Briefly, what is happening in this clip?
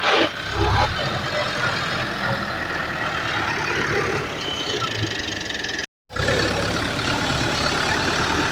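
Fiat 640 tractor's diesel engine running steadily and faintly while the tractor pushes earth with its front blade.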